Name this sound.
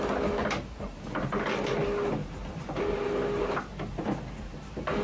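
printer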